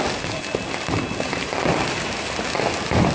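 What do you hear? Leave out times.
Fireworks and firecrackers going off all around: a dense, unbroken run of sharp bangs and crackling, with a few heavier booms among them.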